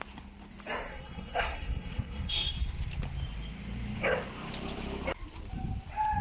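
Dogs barking, a few short barks spread through, with a longer held whine near the end.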